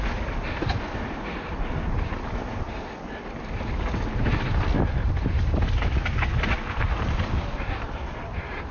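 A mountain bike rolling fast down dirt singletrack, with wind rumbling on the action camera's microphone, tyre noise and the bike rattling and clicking over bumps. A brief lull comes about three seconds in, and the clatter is busiest around the middle.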